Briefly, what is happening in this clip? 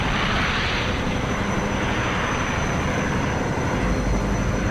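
Military helicopters flying over in a battle scene: a steady, dense rumble of engine and rotor noise that holds at an even level, with no distinct blasts.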